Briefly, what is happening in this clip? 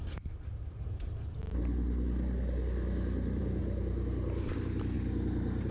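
Sportfishing boat's engines running under way with a steady low rumble and a few short knocks.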